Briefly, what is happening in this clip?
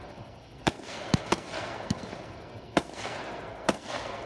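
Aerial fireworks going off: sharp bangs of launches and bursts in quick, irregular succession over a crackle.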